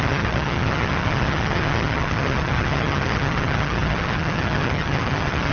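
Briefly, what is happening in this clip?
Steady rush of wind on the microphone of a camera mounted on a moving motorcycle, mixed with tyre and road noise, even and unbroken throughout.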